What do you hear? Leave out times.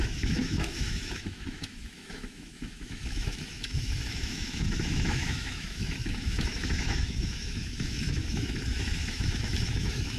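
Mountain bike tyres crunching and rattling over a gravel and rock trail on a descent, with wind buffeting the microphone.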